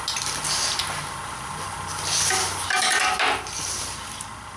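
Metal fittings of a compressor air hose and inflator gauge clinking and rattling as they are picked up and handled, with a few light clicks early and a busier clatter of clicks and scrapes between two and three and a half seconds in.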